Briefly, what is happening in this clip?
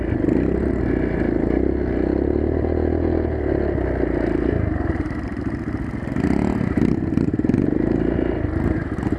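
Motoland XR 250 enduro motorcycle's single-cylinder four-stroke engine running under way on snow, its pitch rising and falling with the throttle.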